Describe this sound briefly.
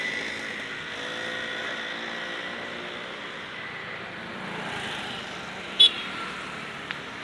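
Road traffic heard from a bicycle on a village road.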